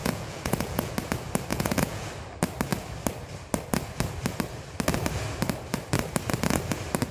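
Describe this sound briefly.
Kerala temple-festival fireworks (vedikettu).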